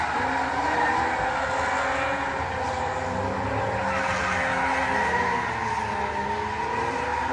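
Two drift cars sliding sideways in tandem. Their engines rev up and down, their tyres squeal and screech, and the pitch wavers throughout.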